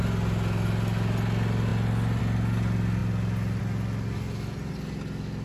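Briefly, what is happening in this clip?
John Deere riding lawn mower's engine running steadily as it tows a wire-mesh drag over loose dirt.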